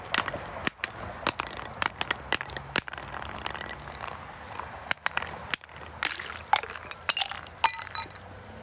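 Glass bottles breaking, a dense run of sharp, irregular cracks and clinks of glass shards, with brighter ringing clinks about six to eight seconds in. A low steady hum joins near the end.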